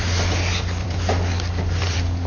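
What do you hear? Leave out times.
Carved rubber eraser rubbing and scratching faintly across charcoal-coated paper as it draws white lines through the charcoal, with a few light ticks, over a low steady hum.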